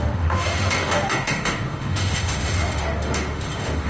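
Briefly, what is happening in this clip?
Bricklayer's steel trowel clinking and scraping against clay bricks and mortar in a run of irregular sharp taps, over a low steady hum.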